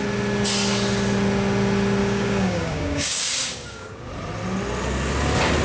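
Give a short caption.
Natural-gas garbage truck engine running at steady raised revs.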